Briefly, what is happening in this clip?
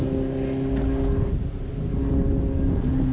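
Steady motor or engine hum whose pitch shifts a few times, with wind on the microphone.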